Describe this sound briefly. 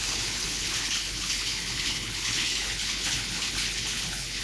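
Rail King battery toy locomotive, running on a single 3.7-volt battery, pulling two wagons around plastic track: a steady hissing whir from its small motor and wheels, with a few light clicks.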